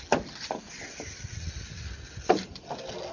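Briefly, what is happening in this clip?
Water-fed window-cleaning pole and brush at work: irregular scraping, rubbing and clicking from the pole and brush scrubbing the glass, over a fluctuating hiss, with a few sharp squeaks.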